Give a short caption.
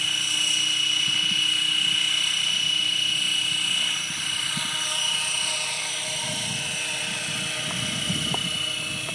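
Swift 16 RC helicopter in flight: a steady high whine from its motor and rotors.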